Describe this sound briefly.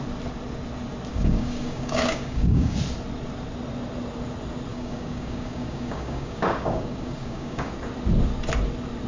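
Scattered knocks and clicks of kitchen prep work, a knife on a plastic cutting board and vegetables being handled, about seven in all with gaps between them. A steady low hum runs underneath.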